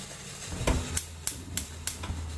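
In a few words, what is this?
mortar and pestle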